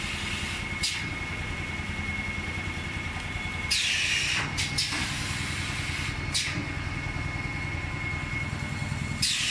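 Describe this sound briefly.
Automatic three-cavity PET bottle blow molding machine running.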